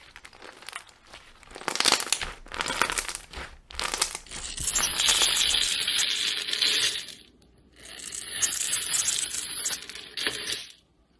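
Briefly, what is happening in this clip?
Hands squeezing and kneading a fluffy white slime with pink bits, giving dense crackling, crinkling squelches in short bursts.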